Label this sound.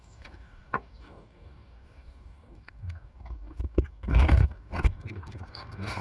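drill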